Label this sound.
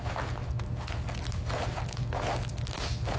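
machinery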